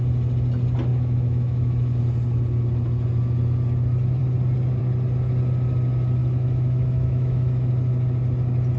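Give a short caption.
Komatsu PC600LC-8 excavator's six-cylinder diesel engine running at a low speed.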